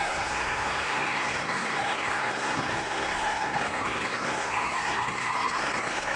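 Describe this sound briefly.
Applause from a concert audience and choir, loud and steady throughout.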